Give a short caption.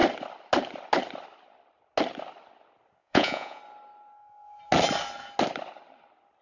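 Pistol shots fired in quick strings, about nine sharp reports in all, each trailing off in an echo.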